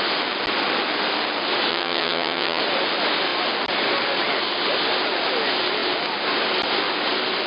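AM audio from a shortwave receiver tuned to CB channel 11 (27.085 MHz): a steady hiss of band noise with faint, garbled voices and wavering whistles of distant skip stations underneath, and a few soft clicks.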